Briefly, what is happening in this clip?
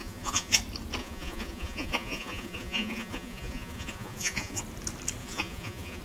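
Close-miked chewing of a soft, creamy fruit piece dipped in white cream: wet, sticky mouth clicks and smacks at irregular intervals, a few louder ones among them.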